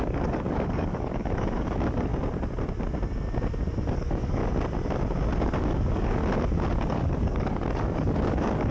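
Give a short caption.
Wind rushing over the microphone of a moving electric motorcycle, with a faint high whine from its electric drive that slowly rises and falls in pitch.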